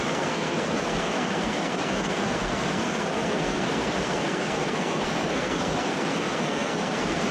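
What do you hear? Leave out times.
Steady rushing of a fast, shallow mountain creek pouring over a rocky riffle.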